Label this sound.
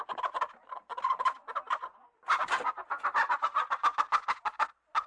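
bird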